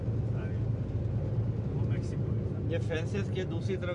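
Steady road and engine drone heard inside the cabin of a vehicle moving at highway speed. A voice talks over it in the last second.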